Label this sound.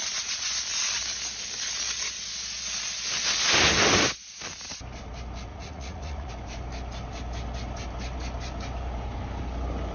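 air blow gun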